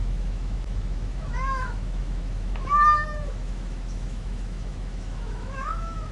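Domestic cat meowing three times, short calls about a second and a half apart, the middle one loudest.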